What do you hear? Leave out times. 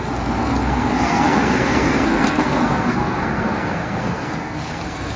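Road traffic noise.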